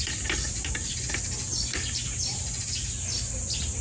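Light metallic clicks and taps of a hex key working the mounting bolts of a Shimano Ultegra direct-mount brake caliper, loosening it for removal, with one sharper click about one and a half seconds in. A steady high hiss runs underneath.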